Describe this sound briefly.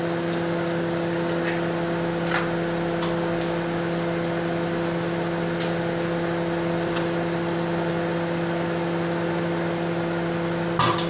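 De'Longhi microwave oven running with a steady hum while it heats an egg in a cup.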